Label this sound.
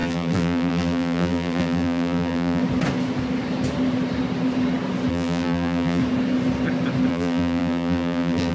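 spatula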